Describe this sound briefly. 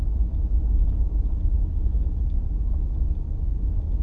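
Steady low rumble of a car driving, road and engine noise picked up inside the cabin by a dashcam.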